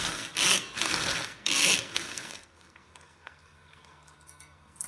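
Hand-operated pull-cord chopper grinding biscuits into crumbs: about four quick pulls, each a loud burst of grinding noise, in the first two and a half seconds. Then it goes quiet, with faint rustles as the crumbs are tipped into a steel mixing bowl.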